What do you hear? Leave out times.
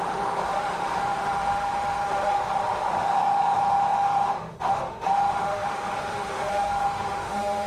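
Hand-held SilverCrest stick blender running steadily in a tall beaker of milk and oil, emulsifying a milk mayonnaise.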